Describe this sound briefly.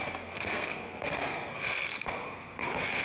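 A rapid barrage of fireworks.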